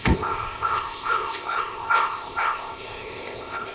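A bird calling: a quick run of about eight short, evenly spaced notes, about three a second, that stops about three seconds in. It follows a last high chirp at the very start.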